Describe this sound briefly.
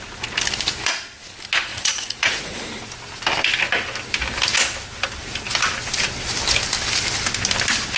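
Ratchet wrench clicking in short, irregular runs while tightening a starter's lower mounting bolt from beneath the car.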